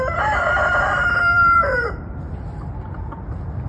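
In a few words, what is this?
rooster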